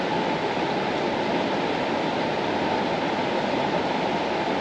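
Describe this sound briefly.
The Mastallone, a mountain river, flowing: a steady, even rush of water that holds at the same level without breaks.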